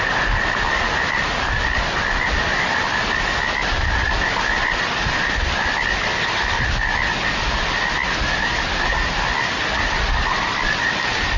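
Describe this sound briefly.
A chorus of frogs calling steadily in a fast, pulsing trill over the hiss of heavy rain.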